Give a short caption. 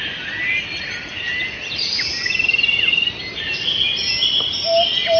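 Several birds chirping and singing, with quick trills and short whistled notes overlapping throughout.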